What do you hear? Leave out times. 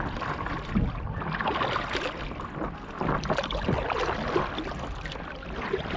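Stand-up paddleboard paddles dipping and pulling through shallow seawater: irregular splashing and dripping strokes over a steady low rumble of wind on the microphone.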